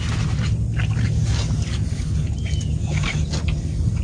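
Steady low hum of an electric trolling motor holding the boat against the current, with a few faint clicks and two short high chirps.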